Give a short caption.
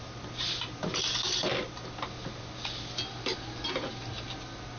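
Handling noise from a small portable LCD TV: plastic clicks and taps of the set and its remote, with light metallic clinks and scraping as the telescopic antenna is moved.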